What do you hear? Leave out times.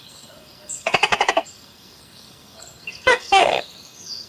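A sequence of different animal calls.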